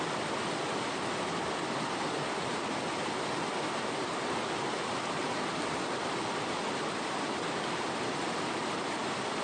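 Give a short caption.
Waterfall recording: a steady, unbroken rush of falling water.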